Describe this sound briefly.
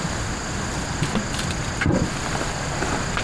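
A few light clicks and knocks of things being handled.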